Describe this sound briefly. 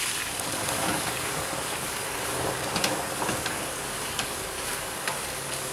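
Tomato sauce with fried aubergine slices sizzling steadily in a frying pan, with light knocks of a wooden spoon as the slices are turned in the sauce.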